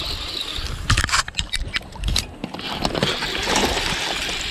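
Wind buffeting the microphone, with water lapping against the boat. About a second in, a quick run of sharp clicks and knocks is the loudest sound.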